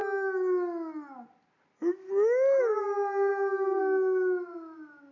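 Dog howling: a howl trails off, falling in pitch, about one and a half seconds in. A second long howl starts about two seconds in, rises briefly, then holds before falling away near the end.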